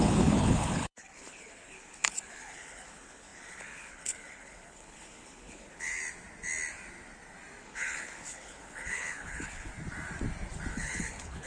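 Loud train noise cuts off abruptly about a second in. Then crows caw repeatedly, single calls a second or so apart, over a quiet background, while a low rumble of an approaching train builds over the last few seconds.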